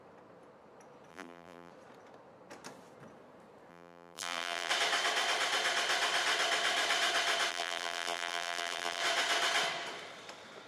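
A car engine is cranked over by its starter motor for about five seconds with no catch, because its fuel injection is disabled by a pulled EFI relay. The cranking starts suddenly about four seconds in and has an even, rapid pulsing as the cylinders come up on compression. The starter and engine are in good shape: the starter draws normal current while cranking.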